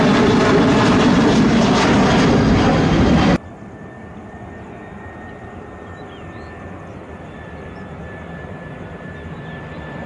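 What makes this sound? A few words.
jet airliner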